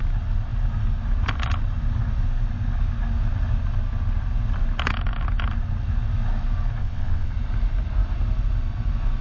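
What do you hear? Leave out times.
ATV engine running steadily while riding along a dirt trail, heard from on the machine as a loud, low drone.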